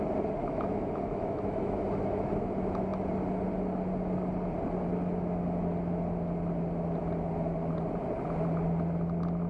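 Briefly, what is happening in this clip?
Car engine under steady load at track speed, heard from inside the cabin along with road and wind noise. Its pitch holds nearly level with a few brief breaks.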